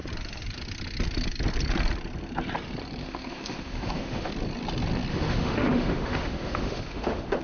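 Scott Ransom full-suspension mountain bike riding down a rough trail: tyres rolling over dirt and stones, with frequent short clicks and rattles from the bike. A steady low rumble of wind runs on the microphone.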